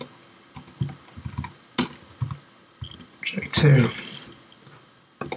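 Computer keyboard typing: scattered single key clicks at an irregular pace. A short vocal sound, like a murmured "um", comes about three and a half seconds in.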